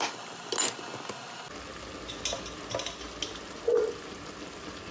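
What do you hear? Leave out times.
A chef's knife cuts an onion on a bamboo cutting board: a run of sharp, uneven knocks on the board.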